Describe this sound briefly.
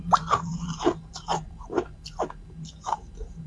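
Crushed ice being bitten and chewed close to a clip-on microphone.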